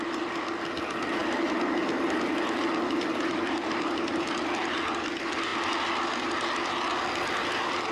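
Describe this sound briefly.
G-scale model freight cars rolling close by on garden railway track, their metal wheels making a steady rushing clatter over a continuous engine hum from the Aristocraft GP-40 diesels' QSI sound decoders.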